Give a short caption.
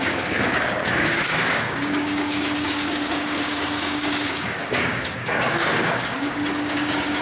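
Chain link fence weaving machine running through its cycle.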